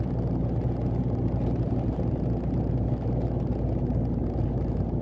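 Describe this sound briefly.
Truck's diesel engine running steadily with road noise, heard from inside the cab while driving.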